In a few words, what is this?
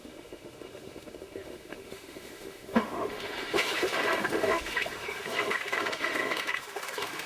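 water pump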